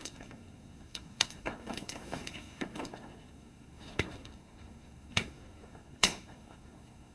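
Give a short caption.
Hands working a refrigerator water inlet valve, its plastic body and sheet-metal bracket: scattered clicks, taps and short scrapes and rattles.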